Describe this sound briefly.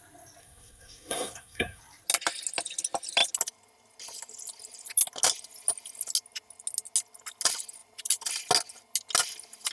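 Steel pots, bowls and utensils clinking and clattering against each other and the counter as they are washed at a kitchen sink and set down.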